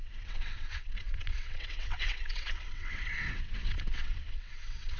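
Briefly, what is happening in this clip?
Mountain bike rolling down rocky slabs and loose stone: tyres crunching and scraping over rock, the bike rattling with many short clicks over the bumps, and a steady low rumble of wind on the microphone.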